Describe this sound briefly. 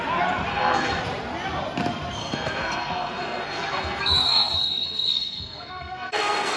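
Basketball game sound in a gym: a ball bouncing on the hardwood and players' and spectators' voices echoing in the hall.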